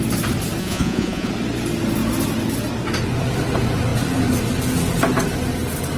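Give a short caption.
Sharp metal clicks and clinks, irregularly spaced, from a chuck key and the jaws of a four-jaw lathe chuck as they are tightened on a steel drive shaft tube. A steady low machine hum runs underneath.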